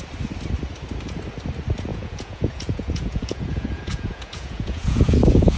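Wind buffeting the microphone: an uneven low rumble that swells and fades, with a stronger gust near the end.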